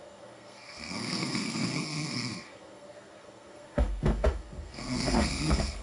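A sleeping man snoring: one long, slow snore about a second in, then from about four seconds in a louder, rougher snore broken by several sharp jolts.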